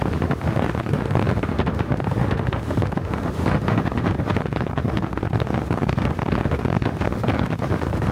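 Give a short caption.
Honda Cub 125 cc single-cylinder motorcycle engine.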